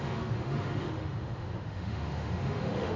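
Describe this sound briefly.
Demolition derby cars' engines running together in a steady drone, with several revving up and down in pitch over one another.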